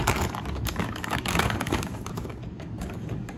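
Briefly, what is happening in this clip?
A graphics card's cardboard box being handled.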